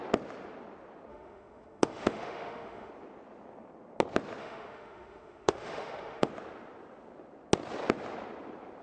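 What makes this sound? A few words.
fireworks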